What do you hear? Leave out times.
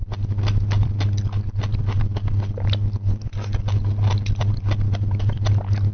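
Close-miked chewing of fresh strawberries: a dense run of wet mouth clicks and squelches, with more bites taken along the way. A loud steady low hum runs underneath.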